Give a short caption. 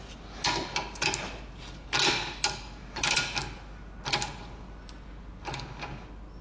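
A 3D-printed plastic ratchet wrench turning a socket on a nut clamped in a vise: a series of irregular clicks and clacks from the ratchet and socket as the handle is worked back and forth.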